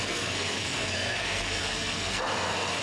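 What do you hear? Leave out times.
Steady hissing machine noise from a CNC punching line for lorry chassis beams running, with no distinct punch strokes standing out.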